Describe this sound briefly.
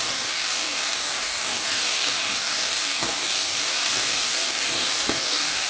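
Sliced mushrooms and onions sizzling steadily in a sauce in a nonstick frying pan, stirred with a nylon spatula that gives a few faint scrapes against the pan.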